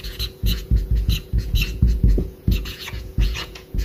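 Chisel-tip felt marker writing on paper: a faint run of short, quick pen strokes, several a second, as letters are drawn.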